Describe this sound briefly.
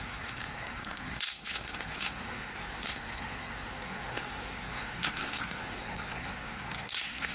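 Raw pork pieces being squeezed and turned by hand in sauce in a clay pot.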